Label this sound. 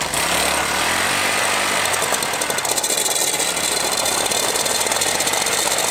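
concrete saw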